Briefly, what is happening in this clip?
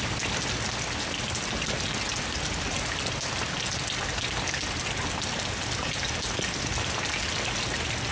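Steady rain falling on tree leaves, with many individual drops ticking through the hiss.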